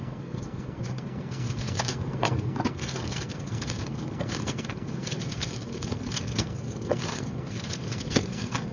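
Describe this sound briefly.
Paper sheets rustling and crinkling as they are handled and laid out, with scattered light clicks of kitchen utensils.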